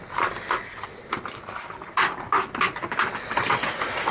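A string of irregular sharp clicks and taps from things being handled, several in quick succession about two seconds in.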